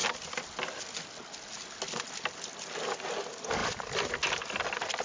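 Live whiteleg prawns and a mesh net being emptied into a plastic crate: scattered sharp clicks and crackles of prawns flicking against the plastic and each other, with a louder stretch of rustling and a low thump a little past halfway.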